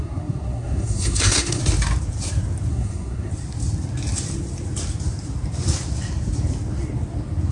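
Leafy shrub branches rustling as a young macaque climbs in them: one longer rustle about one and a half seconds in, then short scattered rustles, over a low steady rumble.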